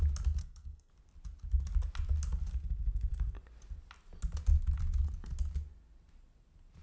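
Typing on a computer keyboard: quick runs of key clicks with dull thumps, in three spells, tailing off near the end.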